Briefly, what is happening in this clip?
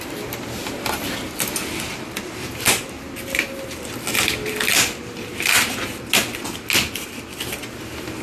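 Irregular clicks and knocks of hands and tools working on an LED TV as it is taken apart to reach its backlight.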